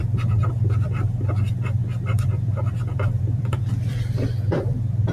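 Felt-tip marker writing on paper: a run of short, faint scratching strokes as words are written out, with one louder brief knock near the end.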